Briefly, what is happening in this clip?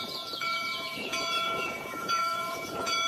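Steam locomotive, the Union Pacific No. 119 replica, running with its chime whistle sounding in a string of short blasts over the rough chuff of its exhaust.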